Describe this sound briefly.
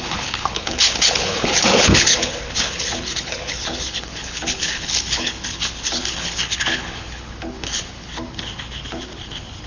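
Rubbing, scuffing and handling sounds from gloved hands getting set to wet sand a scratch on a car door's paint.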